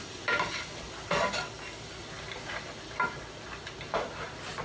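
A cooking utensil stirring and scraping a pan of sautéing cauliflower-rice and vegetable medley, in five or six short strokes about a second apart, over a faint sizzle.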